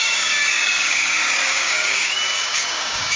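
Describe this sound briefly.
Angle grinder cutting through hard-to-reach exhaust bolts under a car: a high motor whine over a grinding hiss. The whine sags each time the disc bites and recovers between cuts.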